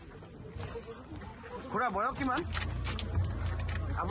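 A vehicle's engine comes in about two-thirds of the way through and runs with a steady low rumble, heard from inside the cabin. A short burst of a man's voice comes just before it.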